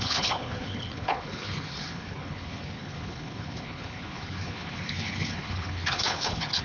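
Steady low background rumble with scattered light clicks and taps of parts being handled: a few near the start, one about a second in, and a cluster near the end.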